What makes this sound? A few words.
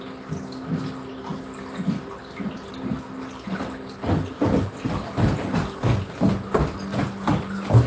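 footsteps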